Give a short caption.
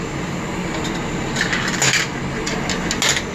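Gravitrax marbles rolling through the plastic track pieces and rails, giving a few sharp clicks and clacks.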